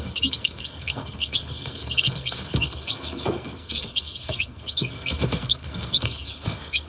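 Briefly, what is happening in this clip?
A brood of three-week-old chicks peeping in a brooder: many short, high chirps overlapping without a break, over faint low knocks.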